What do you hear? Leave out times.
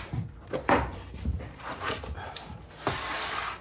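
Senco pneumatic nailer firing nails into plywood as a glued ring is fastened down, each shot a sharp crack.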